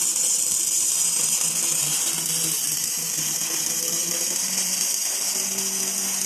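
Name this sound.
welding arc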